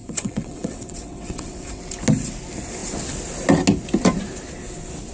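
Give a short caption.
Inside a 683 series express train car: a steady low hum with scattered small clicks and a few sharp knocks.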